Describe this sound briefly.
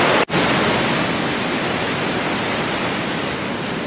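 Steady rushing of flowing water, like a mountain stream.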